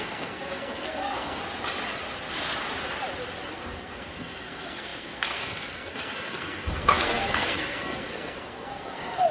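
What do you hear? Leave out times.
Ice hockey arena crowd: spectators shouting and chattering over the rink's echoing noise, with sharp knocks from sticks, puck and boards.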